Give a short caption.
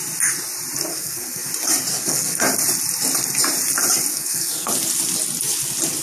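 Small onions, curry leaves and green chillies sizzling steadily in hot oil in an aluminium kadai, with a steel ladle scraping and clicking against the pan as they are stirred with turmeric powder.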